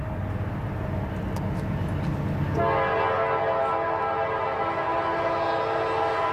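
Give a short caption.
Norfolk Southern freight train.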